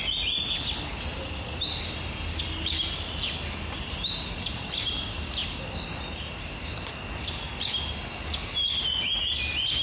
Shuishang Ln., 桃米里 - Early morning
Birds called
Zoom H2n MS+XY
Nantou County, Puli Township, 水上巷, 6 May 2016, 05:16